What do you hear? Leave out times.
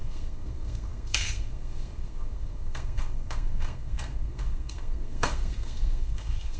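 Scattered small clicks and taps of a Torx T4 precision screwdriver working the tiny screws out of a laptop's bottom cover, with an occasional sharper click, over a steady low hum.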